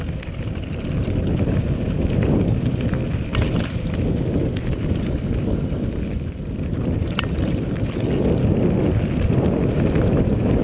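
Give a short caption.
Wind buffeting the microphone of a camera on a mountain bike riding fast down a gravel dirt track, with the tyres rolling over stones and a few sharp clicks and rattles from the bike.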